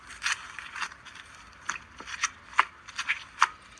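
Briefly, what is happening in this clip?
Crisp crunching and crackling as fingers press into and break soft white foam cubes soaked in blue liquid: sharp, irregular clicks, some in quick clusters.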